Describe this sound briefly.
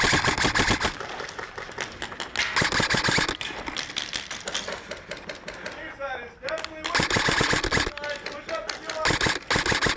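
Airsoft guns firing rapid full-auto bursts, a fast run of sharp clicks.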